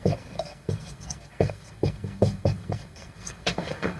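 Marker pen writing on a whiteboard: faint, short, irregular strokes as letters are drawn.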